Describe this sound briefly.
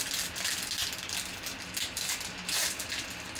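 Foil wrapper of a 2020 Panini Legacy football card pack crinkling and tearing as it is pulled open by hand.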